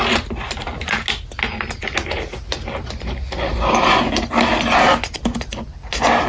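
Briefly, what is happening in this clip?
Small plastic toy construction vehicles clicking, knocking and scraping as they are handled and pushed over a plastic tabletop.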